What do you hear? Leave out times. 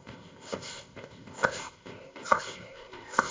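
Kitchen knife slicing and dicing a red bell pepper on a wooden cutting board.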